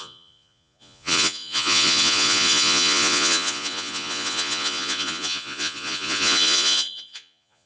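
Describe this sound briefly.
Cordless impact wrench with a 15 mm swivel socket hammering loose the nuts that hold the exhaust downpipe to the turbochargers. A few clicks as the socket goes on.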